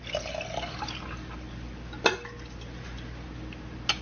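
A few sharp, light clicks over a faint steady background hum: one about two seconds in and two close together near the end.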